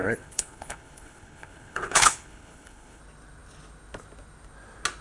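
A short rasp about one and a half seconds in as a strip of Tamiya masking tape is pulled from its dispenser and torn off, among a few light clicks and taps of handling on the workbench.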